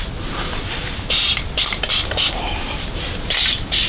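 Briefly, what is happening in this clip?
Pump spray bottle misting hair treatment onto hair.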